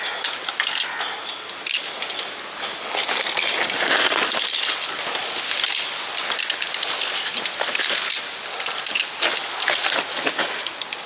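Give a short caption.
Rope and packing being pulled and untied from a crated motorcycle.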